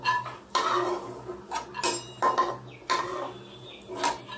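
Slotted spatula scraping and clinking against a kadai as fried cashews are lifted out of the hot ghee: a string of sharp clinks and scrapes, about two a second, some with a short metallic ring.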